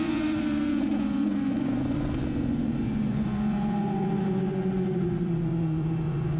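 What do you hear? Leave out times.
Yamaha R6's inline-four engine heard from the rider's seat at track speed. Its revs drop and climb again several times as the bike is ridden through the corners.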